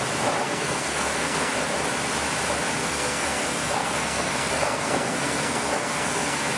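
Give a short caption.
DREHER S 34/52 SRV granulator (cutting mill) running under load, grinding plastic start-up lumps.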